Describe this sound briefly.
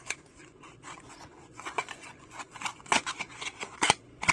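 Cardboard toy box and packaging being handled and opened.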